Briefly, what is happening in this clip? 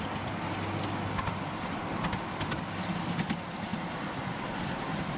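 Ride-on miniature railway train running along its track with riders aboard: a steady rumble of wheels on rail with a low hum that shifts in pitch.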